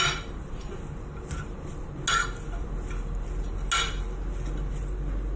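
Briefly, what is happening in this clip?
Metal spoon stirring an onion and parsley salad in a ceramic plate, striking the plate in five sharp clinks spread through the stirring, with soft scraping between.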